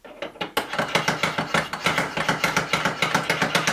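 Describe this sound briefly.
Hand-operated bassoon reed profiler shaving cane: three long passes of rapid, even scraping strokes, separated by short pauses and a few light knocks. The blade is taking the bark off and profiling the reed's blades.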